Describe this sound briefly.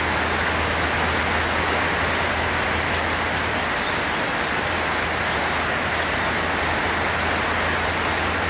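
Steady rain falling, an even hiss.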